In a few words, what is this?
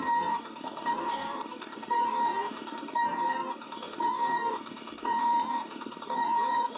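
warning hooter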